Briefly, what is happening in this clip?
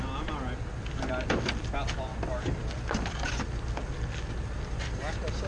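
Steady hum of an idling vehicle engine under distant men's voices.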